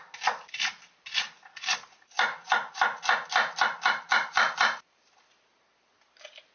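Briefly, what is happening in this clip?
Chef's knife chopping on a wooden cutting board.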